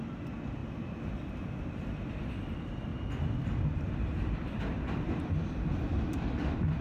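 R160A subway car (Alstom-built) pulling out and running into the tunnel, heard from inside the car: a steady low rumble that grows louder about three and a half seconds in. Wheels clack over rail joints, and a faint whine rises early on as the train picks up speed.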